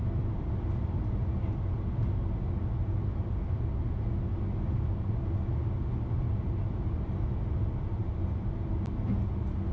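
NS VIRM double-deck electric intercity train running at speed, heard from inside the driver's cab: a steady, even, low rumble.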